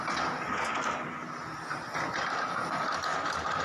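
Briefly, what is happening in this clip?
Heavy diesel construction machinery running: a steady engine rumble with a high whine over it and scattered clanks and knocks.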